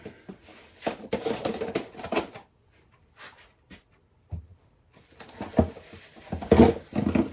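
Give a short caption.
Shop handling noises.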